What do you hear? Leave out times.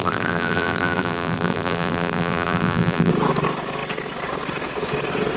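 Outdoor ambience with a steady high insect-like hiss.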